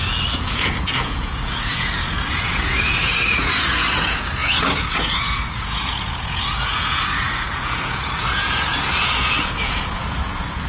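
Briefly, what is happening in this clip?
Electric 1/8-scale RC GT cars (Serpent SRX8 GTe) lapping the track, their brushless motors whining up and down in pitch as they accelerate and slow through the corners, over a steady low rumble.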